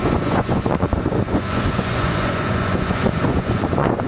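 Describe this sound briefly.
A boat's engine running steadily under way.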